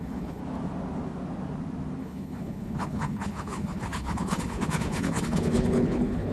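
Flat nylon brush scrubbing acrylic paint onto canvas in quick, scratchy back-and-forth strokes, starting about two and a half seconds in. Under it runs a steady low rumble.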